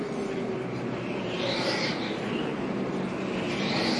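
NASCAR race trucks' V8 engines passing on the track, heard from trackside. One passes about halfway through and another near the end, each rising then falling in pitch as it goes by.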